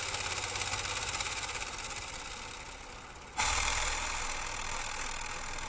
contact micd barbed wire fence - made during KODAMA residency - september 2009
france